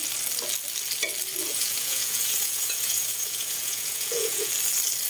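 Lá lốt (betel-leaf) wrapped mushroom rolls sizzling steadily in a hot pan as they are picked out with tongs.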